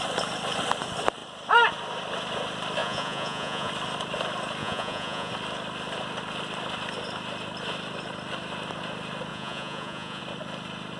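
A steady, motor-like drone with a low hum beneath it, and about a second in one short, loud rising-and-falling call from the man driving the bulls.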